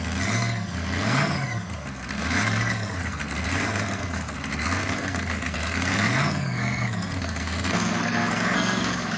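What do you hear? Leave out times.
V8 engine of a mini pulling tractor, running through short open exhaust stacks.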